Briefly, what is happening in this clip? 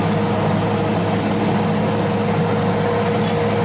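Hovering rescue helicopter's rotor and engines running steadily and loudly overhead during a winch hoist, with no letup.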